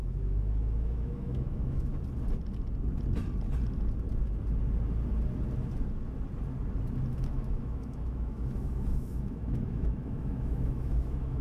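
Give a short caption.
Subaru Impreza WRX STI's turbocharged flat-four engine and tyre noise heard from inside the cabin while driving a winding mountain road: a steady low drone that shifts in pitch as the car slows and speeds up through the bends, with a few light clicks and knocks from the road surface.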